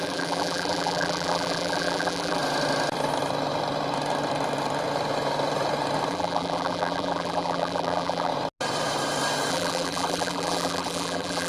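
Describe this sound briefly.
An angle grinder whining at a steady pitch as it cuts through a steel spanner.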